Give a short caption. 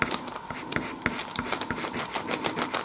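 Coloured pencil scratching on paper in rapid short strokes, faint.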